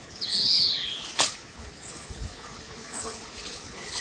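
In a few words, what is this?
bird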